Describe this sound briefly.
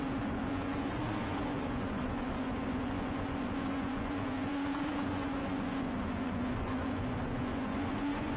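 OVERMAX X-Bee Drone 8.0 quadcopter's motors and propellers buzzing steadily as heard from its onboard camera, the pitch wavering slightly as the motors adjust speed. Loud throughout, with wind buffeting the microphone.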